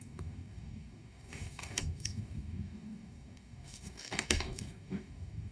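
Small flush-cut side cutters nicking and scraping the insulation of a thin wire as it is stripped by hand: faint, scattered snips and scrapes, with the loudest cluster a little under four and a half seconds in.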